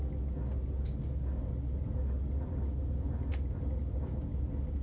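Steady low rumble and hum of the Vande Bharat Express electric train running, heard inside the chair-car cabin. Two brief faint clicks, about a second in and about three and a half seconds in.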